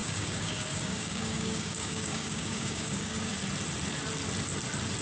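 Sliced onions, chillies and tomato sizzling steadily in oil in a wok.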